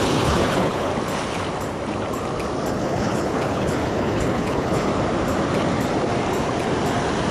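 Shallow surf breaking and rushing in and out, a steady wash of foaming seawater.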